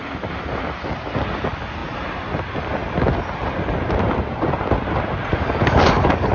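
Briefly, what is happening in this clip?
Storm-force wind buffeting the microphone in gusts, over the low rumble of a four-engined airliner's jets as it passes overhead and climbs away on a go-around.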